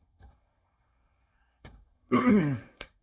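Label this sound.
keyboard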